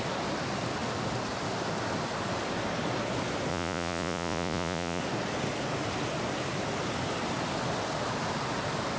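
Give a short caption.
Creek water rushing over rocks in a steady, even rush.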